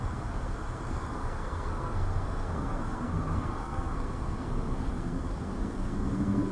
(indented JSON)
{
  "title": "Olivais, Portugal - Wind blowing in a resonant space",
  "date": "2014-12-22 19:14:00",
  "description": "Wind blowing in a resonant space (inside the entrance hall of a building with metal doors). Recording with a Blue line AKG MS stereo setup into a Zoom H4n.",
  "latitude": "38.76",
  "longitude": "-9.12",
  "altitude": "85",
  "timezone": "Europe/Lisbon"
}